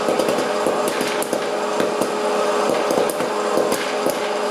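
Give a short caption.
Elechomes hot-air popcorn machine running: its hot-air blower gives a steady whirr with a constant hum, over which kernels pop in quick, irregular sharp cracks.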